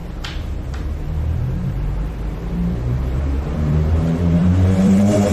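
A motor vehicle's engine running, a low rumble with a shifting pitch that grows steadily louder. Two light clicks about half a second in.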